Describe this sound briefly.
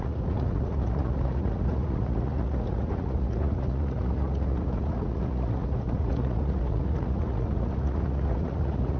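Steady low rushing rumble of winter wind, unchanging throughout, with faint scattered crackles from burning wood logs.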